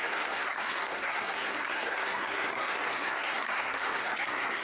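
Audience applauding: dense, steady clapping of many hands, without a break.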